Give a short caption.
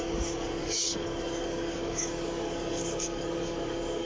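Small knife cutting and scraping through a pumpkin's rind as a jack-o'-lantern is carved, in a few short scratchy strokes.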